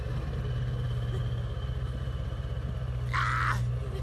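Pickup truck's diesel engine running steadily while towing, a pulsing low drone. A short hissing burst about three seconds in.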